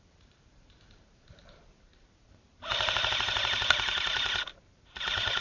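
Airsoft gun firing on full auto in two bursts: a rapid, even rattle of about two seconds, then a shorter burst of under a second after a brief pause.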